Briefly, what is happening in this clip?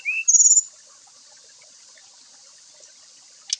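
Brown-chested jungle flycatcher (sikatan rimba dada coklat) singing in short bursts of fast, high whistled sweeps and trills.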